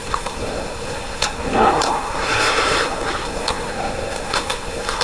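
Close-miked eating by hand: soft chewing with scattered sharp mouth clicks, and fingers picking through food on a banana leaf.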